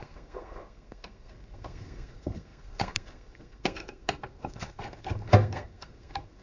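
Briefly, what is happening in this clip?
Scattered clicks, taps and light knocks of an AIO pump head and its braided tubes being handled and seated onto the CPU mounting standoffs.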